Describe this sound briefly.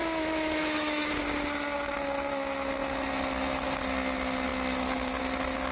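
Kawasaki ZX-6R 636 inline-four engine running hard at racing speed.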